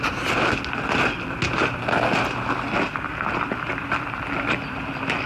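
Footsteps crunching on railway track ballast, an uneven series of short gravelly crunches, over a steady low hum.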